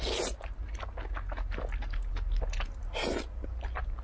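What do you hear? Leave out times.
A person slurping and chewing black bean sauce noodles (zhajiangmian) close to the microphone.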